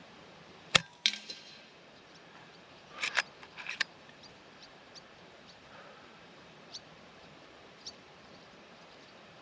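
A PCP air rifle, the FX Wildcat MKIII bullpup, fires a single shot about half a second in: a sharp crack, followed a fraction of a second later by a second crack. About two seconds later its side lever is cycled, two pairs of metallic clicks as the next pellet is loaded from the magazine, then a few faint ticks.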